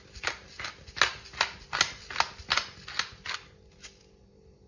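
Pepper mill grinding black peppercorns: a run of about ten sharp clicks, roughly two and a half a second, that stops about four seconds in.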